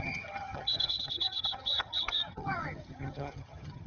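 A referee's whistle: a brief first blast, then a quick run of short blasts, about six a second, lasting under two seconds, over spectators' voices and shouts.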